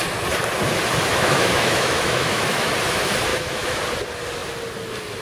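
Surf: a small wave breaking and rushing in over the shallows, the wash swelling for about three seconds and then easing off. A faint steady hum lies underneath in the second half.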